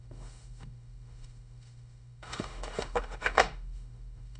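Optic baseball trading cards being slid off the stack and flipped by hand: quiet at first, then about halfway in a quick run of card slides and snaps. A low steady hum underneath.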